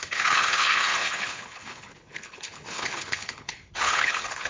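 Dry red kidney beans pouring from a plastic bag into a plastic bowl, rattling as they land. The stream is strong at first, thins out in the middle and picks up again near the end.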